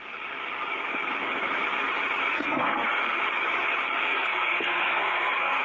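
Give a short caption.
Steady static hiss of an open air-to-ground radio channel with no one talking.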